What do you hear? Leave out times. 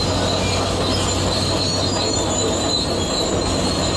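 Zoomlion crawler bulldozer working gravel: its steel tracks give a steady high squeal over the low drone of the diesel engine.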